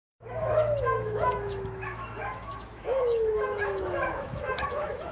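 Several dogs barking and yipping together, with two long howls that fall in pitch, one near the start and one about three seconds in.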